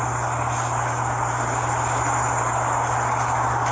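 Steady outdoor background noise with a constant low hum and a thin, steady high tone running through it.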